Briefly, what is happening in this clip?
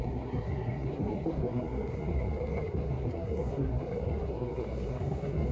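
Bombardier R179 subway car running on its MITRAC AC traction propulsion.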